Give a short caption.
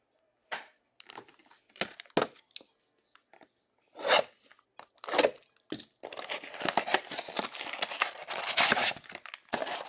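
Plastic shrink-wrap being torn and crinkled off a baseball-card mega box by hand, in several long rustling stretches with short sharp taps between.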